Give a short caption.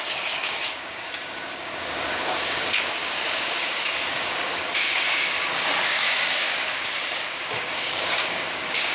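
Automatic rebar processing line running: steel bars clattering and rattling on the powered roller and chain conveyors.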